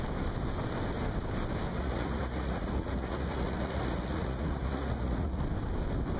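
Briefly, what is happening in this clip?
Motorcycle engine running at low revs.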